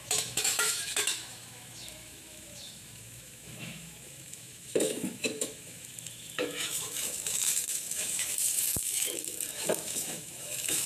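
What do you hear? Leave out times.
Egg dosa frying on a hot dosa tawa, the oil just added around it sizzling.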